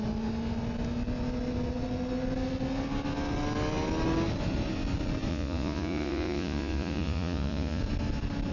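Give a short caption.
Honda CBR sport motorcycle's engine heard from the saddle.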